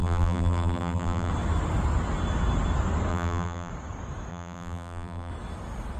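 Steady outdoor background noise, a low rumble with hiss and no distinct events, dropping noticeably in level about three and a half seconds in.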